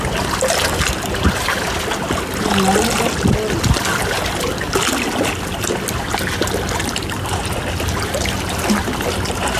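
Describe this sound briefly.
Small waves lapping and trickling among shoreline rocks, with irregular little splashes and gurgles, over a faint steady low hum.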